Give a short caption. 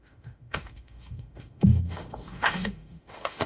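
Large scissors cutting paper.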